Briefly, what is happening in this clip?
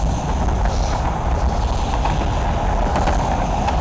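Steady road and wind noise from a vehicle travelling at speed, with a constant mid-pitched hum.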